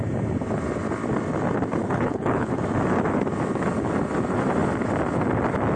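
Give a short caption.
Wind buffeting the microphone of a phone on a moving motorcycle, a steady rushing noise, with the motorcycle's engine running underneath.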